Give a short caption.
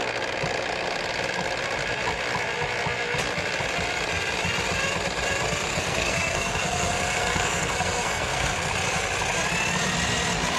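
A handheld electric drum drain snake: a run of knocks and clicks as it is handled and set into the drain.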